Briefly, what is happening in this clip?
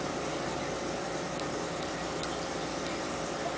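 Aquarium filter running: a steady electric hum with water trickling and bubbling, and a few faint ticks.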